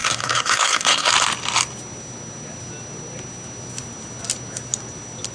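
Plastic beads clicking and rattling as they are handled on a beaded pokie tool: a dense run of clicks for about a second and a half near the start, then a few single light clicks.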